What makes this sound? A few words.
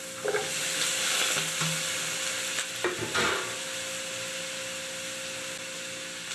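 frying food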